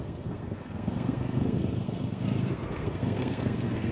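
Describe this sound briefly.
M2R 140 pit bike's single-cylinder four-stroke engine running as the bike rides toward the microphone, growing steadily louder.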